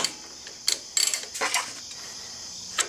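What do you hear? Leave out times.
Irregular metallic clicks and clinks of a hand ratchet with an Allen bit snugging down the bolt on a motorcycle foot-peg bracket, left only snug so the bracket can still move. A steady high-pitched drone runs underneath.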